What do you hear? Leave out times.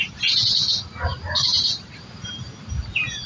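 Birds chirping and calling.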